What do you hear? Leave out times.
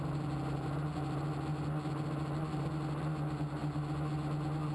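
Motor of a radio-controlled FPV model, heard through its onboard camera, running steadily at nearly constant pitch.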